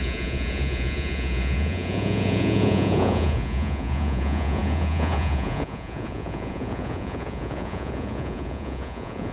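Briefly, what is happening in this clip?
The 6.0-litre L96 LS V8 of an LS-swapped 1964 Ford F100 running as the truck drives.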